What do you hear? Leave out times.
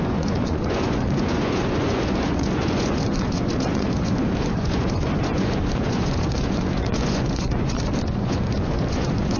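Steady rush of wind on the microphone mixed with road and engine noise from a motorbike riding at speed.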